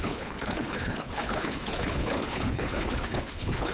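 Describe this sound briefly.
Wind rushing over the microphone of a camera on a downhill mountain bike ridden fast, with tyre noise and a constant rattle of knocks as the bike runs over rough dirt and rocks.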